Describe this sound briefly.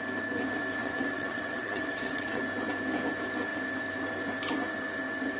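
Pillar drill running with a steady whine and hum while drilling 5 mm holes in an aluminium plate.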